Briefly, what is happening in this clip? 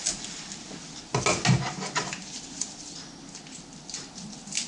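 Kitchen scissors snipping through a corvina's bones and flesh to cut away the collar: a run of irregular snips and clicks.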